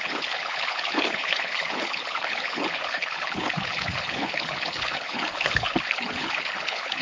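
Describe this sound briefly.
Steady rush of a flowing river, with scattered soft low thumps.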